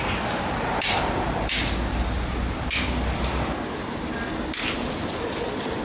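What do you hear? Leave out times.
Hand pruning shears snipping through the woody stems of a blue plumbago vine.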